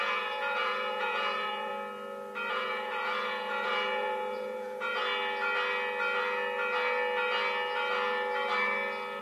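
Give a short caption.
Greek Orthodox church bells ringing.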